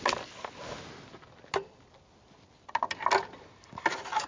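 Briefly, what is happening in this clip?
Stihl MS-261 chainsaw and its 20-inch bar knocking against a metal chainsaw holder as the saw is lifted up and seated in it: a string of sharp knocks and rattles.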